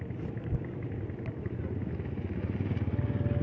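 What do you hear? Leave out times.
A motor vehicle's engine running and drawing closer.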